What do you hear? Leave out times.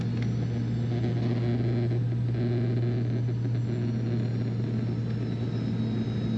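Boeing 717-200's rear-mounted Rolls-Royce BR715 jet engines heard from inside the cabin on final approach: a steady low hum with high whining tones that rise and fall.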